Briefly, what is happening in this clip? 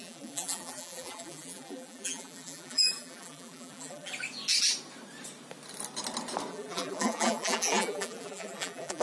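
A rainbow lorikeet moving about its wire cage: scattered clicks, taps and scratches of its beak and feet on the bars and perch. Among them are a few brief, sharper noises.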